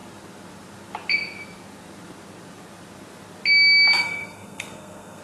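APC UPS's internal beeper sounding as the unit is switched on with its power button: a click and a short beep, then about two and a half seconds later a louder beep held for about half a second, followed by a couple of faint clicks.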